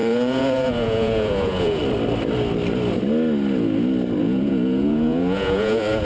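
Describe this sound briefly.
Dirt bike engine being ridden hard off-road, its revs rising and falling again and again as the throttle opens and closes and the gears change.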